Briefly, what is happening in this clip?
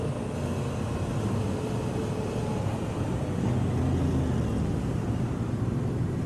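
Motorcycle engines at low speed: the rider's own Honda CBR600F inline-four running steadily, with other motorcycles close ahead, the pitch rising and falling a little with the throttle a few times.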